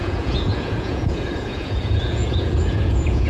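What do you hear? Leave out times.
Birds chirping and trilling in short calls over a steady low rumble of outdoor background noise, with a few soft thumps.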